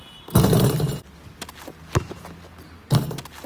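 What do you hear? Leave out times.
Basketball dunk attempts on an outdoor hoop.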